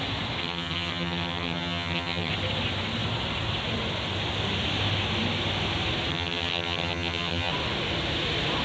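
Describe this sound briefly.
Passenger train moving slowly along the station tracks: a steady rushing noise with a faint low hum underneath.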